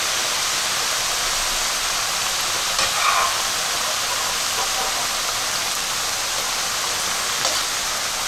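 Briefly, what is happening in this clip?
Semolina puri (golgappa) shells deep-frying in a wok of hot oil, a steady sizzle throughout. A few sharp clicks, the metal slotted spoon knocking the wok as the shells are turned and lifted out.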